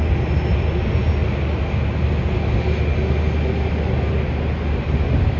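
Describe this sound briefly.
Distant airliner jet engines running at low taxi power.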